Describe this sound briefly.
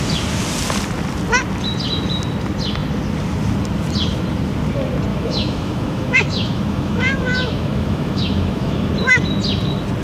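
A cat meowing: several short mews spread out over the stretch, two of them louder than the rest.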